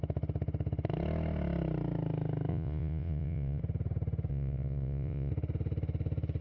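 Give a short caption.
Single-cylinder four-stroke ATV engine running close by with a steady, even thump.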